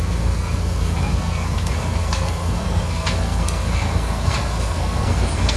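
Maruti Gypsy safari jeep driving along a forest track, its engine running with a steady low drone, and a few light knocks from the vehicle along the way.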